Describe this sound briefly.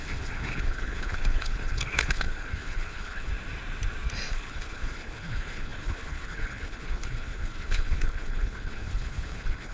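Riding noise from a tandem bicycle on a paved bike path: wind buffeting the microphone and tyres rumbling steadily, with a few light clicks and rattles.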